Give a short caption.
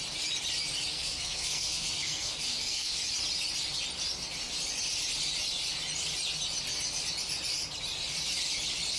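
Many lovebirds in an aviary calling at once: a continuous, high-pitched chattering din that never lets up.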